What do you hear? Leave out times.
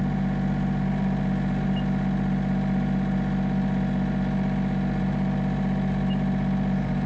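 Yanmar B37 mini excavator's diesel engine running steadily, its note wavering a little as the hydraulics move the boom and bucket.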